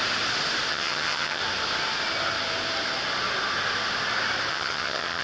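Steady rushing of water pouring through water-slide flumes.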